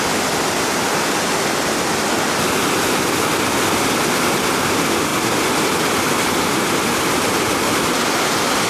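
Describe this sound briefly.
Fast mountain stream rushing over rocks: a steady, loud rush of white water. Its level steps up and down a few times as the shot changes.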